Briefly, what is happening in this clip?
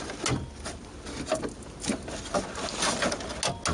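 Plastic dash trim panel of a 2000–05 Chevy Impala being pulled back by hand, giving a string of irregular clicks, snaps and knocks as its clips let go and the plastic is handled.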